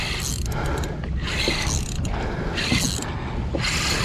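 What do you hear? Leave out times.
Pedal-drive kayak under way.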